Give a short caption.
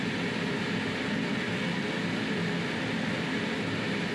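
Steady hum and rush of ventilation fans, unchanging throughout.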